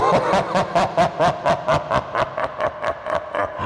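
A person laughing in a rapid, even run of 'ha's, about five a second.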